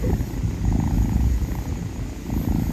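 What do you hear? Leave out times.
A kitten purring faintly while being stroked, the purr swelling and easing with each breath: a sign of contentment.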